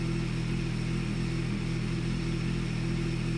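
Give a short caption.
Triumph three-cylinder motorcycle engine idling steadily at a fast warm-up idle of about 1650 rpm while its throttle bodies are being balanced.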